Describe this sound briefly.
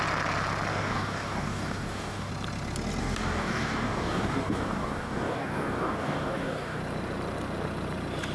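Steady low hum of a running engine under a faint hiss.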